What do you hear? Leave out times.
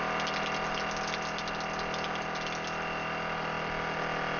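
Small electric water pump running steadily, pushing water through a handheld shower head that sprays onto the wooden floor. The portable gas water heater has not fired, so the water is still cold; the flow is turned all the way up, too much for the heater to kick on.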